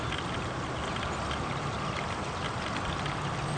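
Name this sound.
ambient noise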